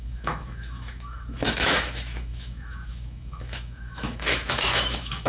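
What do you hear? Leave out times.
Deck of oracle cards being shuffled by hand.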